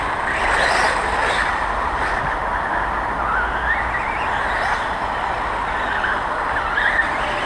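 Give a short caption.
Radio-controlled motocross bike's motor whining as it laps a dirt track, its pitch rising and falling with the throttle through corners and jumps.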